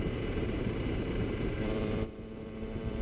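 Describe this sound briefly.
Yamaha TZR50 two-stroke single, bored out to 70cc with an Airsal kit, Polini CP21 carburettor and Technigas exhaust, pulling hard under way. Its note climbs in pitch on several long pulls.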